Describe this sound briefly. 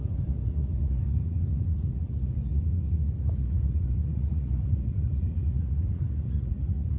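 Wind buffeting the microphone outdoors, heard as a steady low rumble that rises and falls in quick gusts.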